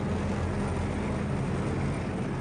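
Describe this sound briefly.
The engine of a WWII-era DUKW amphibious 'duck' running steadily under way on the river: a constant low drone, with the rush of the churning wake thrown up behind it.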